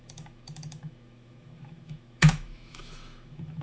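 Computer keyboard and mouse clicks while a file is saved: a few light, scattered clicks, then one much louder knock about two and a half seconds in.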